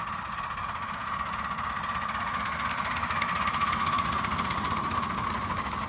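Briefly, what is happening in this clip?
Ridable-scale live steam train rolling past: fast, steady clatter of many small freight cars' wheels on the rails.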